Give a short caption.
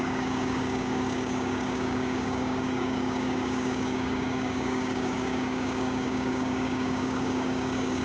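Small portable engine-driven machine of a rail-welding crew running steadily at constant speed, giving a continuous even hum with a strong low tone.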